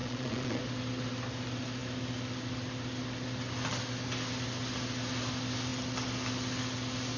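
Chicken pieces sizzling as they fry in a pan on a gas stove, stirred with a utensil, with a few light clicks of the utensil against the pan about three and a half seconds in. A steady hum runs underneath.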